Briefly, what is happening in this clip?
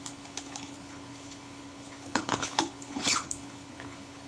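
Small clicks and taps from a Kodak Retina IIC camera being handled and adjusted by hand.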